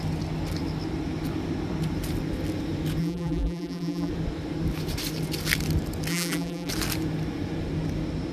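Footsteps on paving scattered with dry fallen leaves, with short crackles of leaves underfoot about halfway through and again near the end, over a steady low hum.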